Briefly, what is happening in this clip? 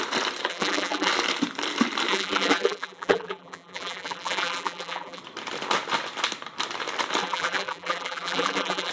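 Plastic bag crinkling and rustling as it is pulled out of a plastic jar and handled, a loud, dense crackle with a few brief lulls.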